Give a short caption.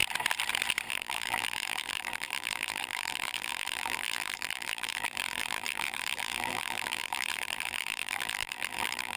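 Kawasaki KFX700 ATV's V-twin engine running at a steady cruise on pavement, heard through a GoPro's waterproof housing under a constant fluttering hiss of wind and tyres on the wet road.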